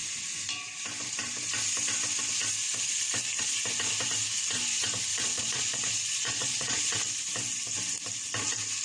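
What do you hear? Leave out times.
Minced garlic sizzling in hot cooking oil in a stainless steel pot, stirred with a spatula in short strokes.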